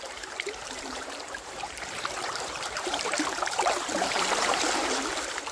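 River water flowing, its rushing noise swelling about halfway through, with scattered small clicks.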